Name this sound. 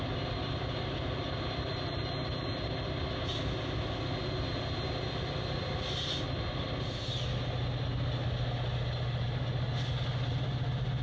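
diesel locomotive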